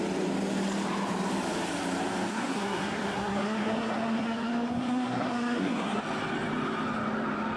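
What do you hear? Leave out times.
Several figure-eight race car engines running on the track, their pitch rising and falling again and again as the cars accelerate and ease off around the circuit.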